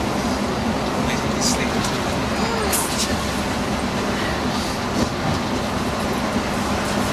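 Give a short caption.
Steady engine hum and road noise inside a bus cruising on a motorway, with a few brief clicks and rattles from the cabin.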